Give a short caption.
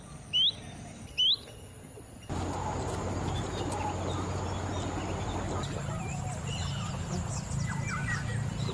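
Outdoor ambience in tropical countryside: a bird gives three loud, short rising whistles over a steady high-pitched hum.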